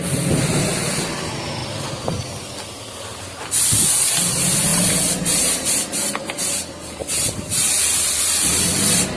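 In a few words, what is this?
spray gun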